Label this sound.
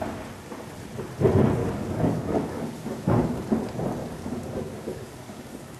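rumble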